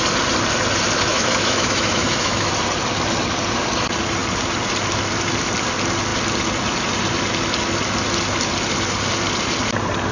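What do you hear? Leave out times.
Food cooking in a pot.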